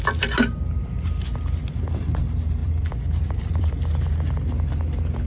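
A few sharp clicks about half a second in, then faint scattered scratching and ticking as a small hand cultivator works fertilizer into potting soil.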